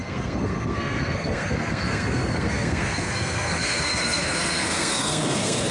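Jet airliner's twin engines on low final approach, a high whine over a dense rushing noise that grows louder as the plane closes in. The whine drops in pitch as it passes directly overhead near the end.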